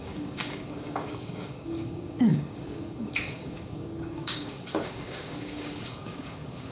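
Close-up mouth sounds of eating corn on the cob dipped in sauce: chewing with several sharp, wet smacks and clicks spread out over a faint steady hum. The loudest smack comes about two seconds in, with a short low sound that falls in pitch.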